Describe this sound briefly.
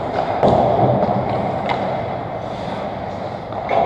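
Ice hockey skates scraping and carving on rink ice, with frequent sharp clacks of pucks and sticks.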